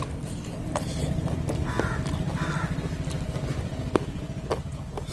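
Close-up eating sounds: closed-mouth chewing and wet lip smacks while fingers squish and mix curry-soaked chicken, nettle and dhido on a metal plate, with a scatter of sharp little wet clicks over a steady low hum.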